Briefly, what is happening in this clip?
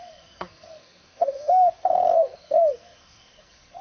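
Spotted dove (tekukur) cooing.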